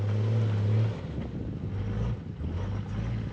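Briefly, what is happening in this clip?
Old Toyota Land Cruiser's engine working at low revs off-road.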